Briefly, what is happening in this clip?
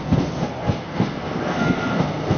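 CrossCountry HST (InterCity 125) passing.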